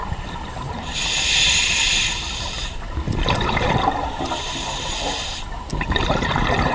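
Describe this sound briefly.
A scuba diver's regulator heard underwater through the camera's waterproof housing.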